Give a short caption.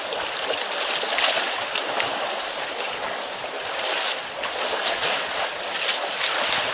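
Water and mud sloshing and splashing steadily as a herd of elephants wallows in a muddy waterhole, with a few sharper splashes.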